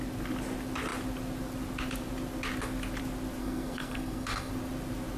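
Computer keyboard being typed on: a dozen or so irregular, separate key presses.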